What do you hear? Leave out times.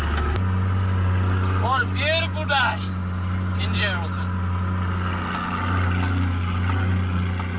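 4WD engine running steadily under load while driving on soft sand, heard from inside the cabin as a loud, constant drone.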